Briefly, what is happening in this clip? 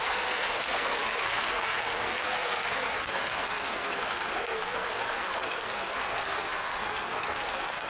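Shallow stream running over stones.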